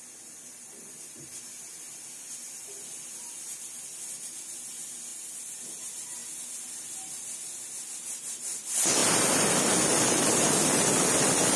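Stovetop pressure cooker building pressure with a faint hiss that grows slowly. About eight and a half seconds in, the weight valve lifts and the cooker lets off its whistle: a loud, steady rush of escaping steam. This is the third of the three to four whistles the soaked chickpeas are given.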